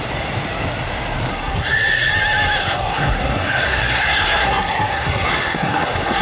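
Horses neighing several times over a steady low rumble of galloping hooves. The first neigh comes about one and a half seconds in.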